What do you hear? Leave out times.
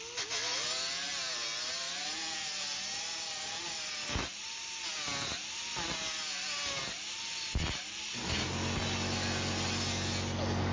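Air-powered 90-degree die grinder with a 24-grit sanding disc grinding the rough casting edge and handle part line of a cast iron skillet: a high hiss of disc on iron, with a whine that wavers as the load changes.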